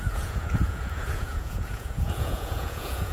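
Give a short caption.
Outdoor ambience: low wind rumble on a phone microphone and the footsteps of someone walking.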